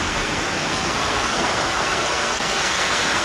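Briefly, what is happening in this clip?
Surf washing onto a beach.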